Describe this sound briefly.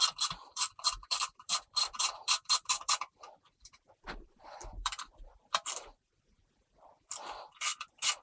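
Socket ratchet with a T10 Torx bit clicking in fast, even runs as it undoes small screws from a car radio's metal case.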